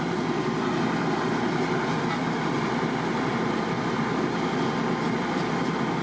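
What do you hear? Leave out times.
A fire truck's diesel engine and pump running steadily, under a dense, even rushing noise.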